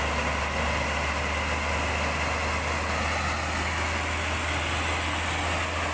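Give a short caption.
Hyundai logging truck's diesel engine running at a low, even speed: a steady, unchanging low drone with no revving.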